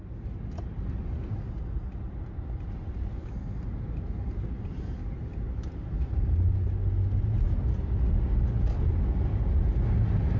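Steady low road and engine rumble heard inside a moving car's cabin, growing louder a little past halfway through.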